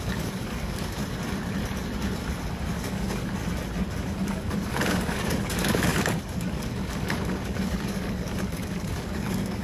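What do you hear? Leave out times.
Outdoor car-park ambience: a steady low mechanical hum.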